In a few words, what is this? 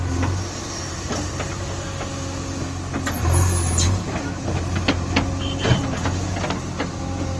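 backhoe loader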